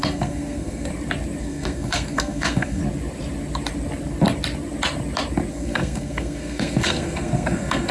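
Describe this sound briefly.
Buttons on a Yanmar air conditioner's wired remote controller being pressed again and again, giving irregular sharp clicks over a steady low hum.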